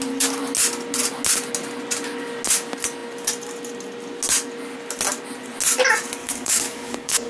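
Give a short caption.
Hand-squeeze staple gun firing staples through screen mesh into a wooden dowel.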